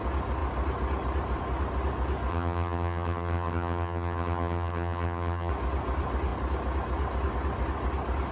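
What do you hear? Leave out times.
Scania LBS141's 14-litre V8 diesel idling steadily: an even, deep throb with a steady high whine over it.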